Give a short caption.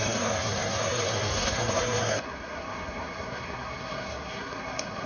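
Electric train's steady machinery hum with a high whine.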